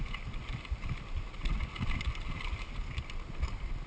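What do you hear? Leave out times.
Mountain bike riding over a dirt forest trail: irregular low thumps and rumble from the tyres and frame over bumps, with light rattling of the bike and wind buffeting the microphone.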